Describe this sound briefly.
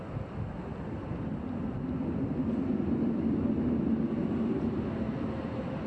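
Busy city street traffic.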